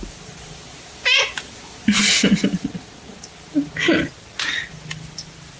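A Ragdoll cat meowing, a few short calls spread over several seconds; the first falls in pitch.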